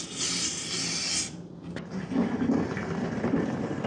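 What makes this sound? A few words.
spray can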